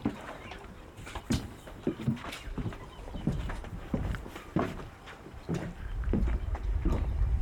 workum, het zool: marina, berth h - the city, the country & me: marina berth
short soundwalk over marina berth
the city, the country & me: august 1, 2012